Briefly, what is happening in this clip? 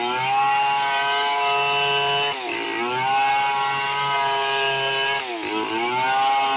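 A home-built chainsaw modelled on the STIHL 070 running at high revs while rip-cutting lengthwise through medang timber.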